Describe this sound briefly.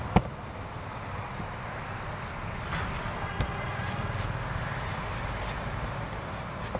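Cleaver chopping and shaving the husk of a young green coconut.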